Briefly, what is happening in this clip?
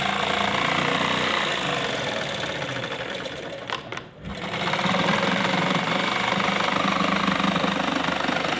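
Cordless impact driver driving screws in short hammering bursts.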